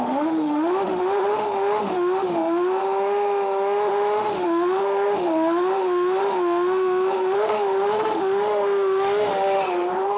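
Turbocharged drag car doing a burnout: the engine revs up sharply, then is held at high revs that waver up and down about twice a second while the rear tyres spin and squeal. The revs drop away at the end.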